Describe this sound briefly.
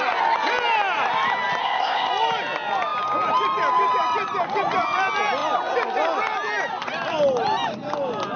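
A baseball crowd yelling and cheering after a ball is hit into play, many voices shouting over one another, some holding long calls.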